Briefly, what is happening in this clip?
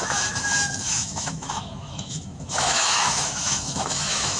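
Hands scooping and crumbling clumpy dry red dirt in a tub: a steady gritty rustling crunch, broken by many sharp little crackles as the lumps break and fall.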